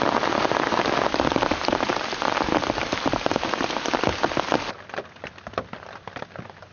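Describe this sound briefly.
Heavy rain falling and pattering on a surface. It comes in dense, loud stretches.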